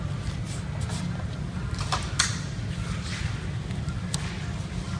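Blue masking tape being handled, torn and pressed onto a rolled vinyl banner: a few short, scattered rustles and crackles over a steady low hum.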